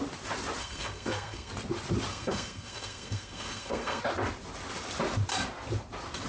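Bengal kittens at rough play, with irregular scuffling, soft knocks and scattered clicks from their paws and claws on the floor and bedding. A few sharper clicks come about two thirds of the way through and near the end.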